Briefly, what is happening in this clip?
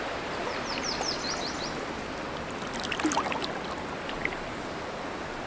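A campfire crackles a couple of times over a steady hiss of rain. After a short silence, a steady rush of water runs along a paddled canoe.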